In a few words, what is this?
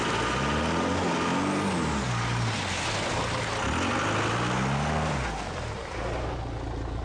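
pickup truck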